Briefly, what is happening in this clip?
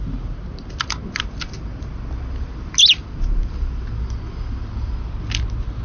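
Eurasian tree sparrows feeding on mixed seed: scattered sharp clicks of beaks pecking at seeds.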